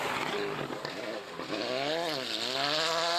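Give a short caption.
Rally cars passing one after another, engines revving high and falling away as they lift and shift, in three loud passes.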